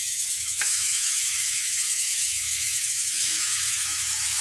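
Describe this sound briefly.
Chicken pieces sizzling in hot oil in a steel pot.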